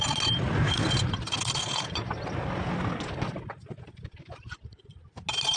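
Metallic clinking and rattling of motorcycle engine parts and a socket wrench being handled during a Yamaha Vega ZR engine teardown. It comes as three short bursts, with the last, near the end, as the socket extension goes onto a nut.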